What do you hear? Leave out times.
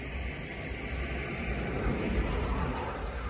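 Outdoor ambient noise with a low rumble on the microphone.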